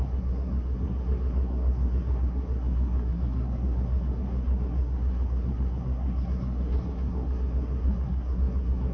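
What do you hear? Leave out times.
Inside a city transit bus.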